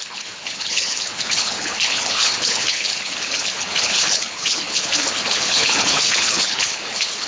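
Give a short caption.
Water dripping and trickling in a dense, steady patter of drips.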